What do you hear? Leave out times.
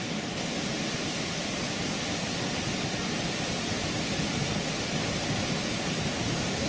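Waterfall plunging into a pool, with the creek running high: a steady, even rush of water.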